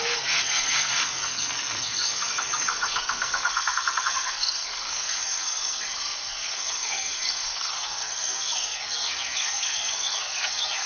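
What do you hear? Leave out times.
Birds singing.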